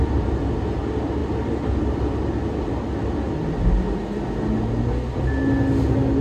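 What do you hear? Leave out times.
GO Transit bus idling with a steady low rumble.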